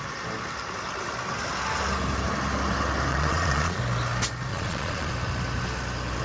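Diesel engine of a large four-wheel-drive farm tractor running as it drives and turns on asphalt, with a steady low engine note that grows louder from about one and a half seconds in.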